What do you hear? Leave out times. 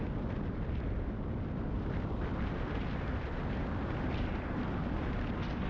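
Snowmobile engine running steadily at trail speed over a heavy low rumble, its pitch drifting up and down a little.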